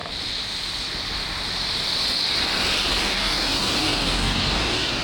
Sound effects > Vehicles
tampere bus20
bus, transportation, vehicle